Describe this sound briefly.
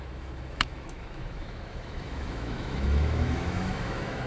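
Road noise heard from a moving bicycle, with passing traffic.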